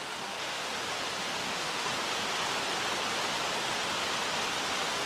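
Small waterfall and rapids rushing over rocks: a steady, even rush of water that grows slightly louder.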